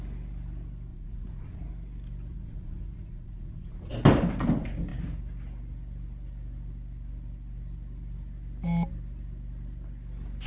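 A loud handling thump and rustle about three and a half seconds in as a handheld camera is set down on the floor, over a steady low hum. Near the end comes one brief pitched squeak.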